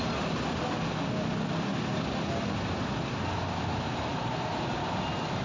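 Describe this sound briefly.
Motor scooters passing on a city street, with steady traffic noise.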